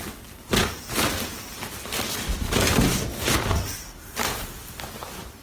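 Pug puppy scrambling around a fabric cat tunnel: irregular thumps and rustling as the tunnel is knocked about and paws scrabble on the carpet.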